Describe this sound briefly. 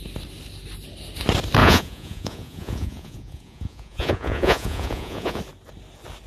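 Handling noise: a few scattered knocks and rustles.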